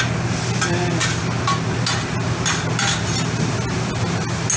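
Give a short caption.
Shrimp and vegetables sizzling on a steel flat-top griddle.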